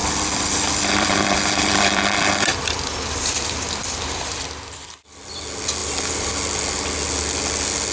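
High-voltage current from a microwave-oven transformer burning a Lichtenberg figure into wet plywood: a buzzing crackle with a steady hum that grows louder, ending in one sharp loud snap about two seconds in as the burn paths join and the arc shorts across the board. After a brief drop-out, the quieter buzzing crackle of a fresh burn starting at the electrodes.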